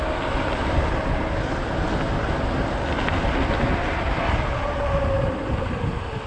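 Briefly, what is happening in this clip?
Electric mountain bike ridden over a forest trail: a steady whine from the pedal-assist motor, with wind on the microphone and rattling from the bumpy ground.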